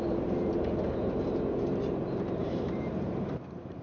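Tour bus engine and road noise heard from inside the bus cabin: a steady hum over a low rumble, which drops abruptly to a quieter background about three and a half seconds in.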